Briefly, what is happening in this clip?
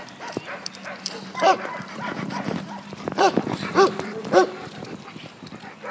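Dogs barking in short, sharp barks that come in clusters.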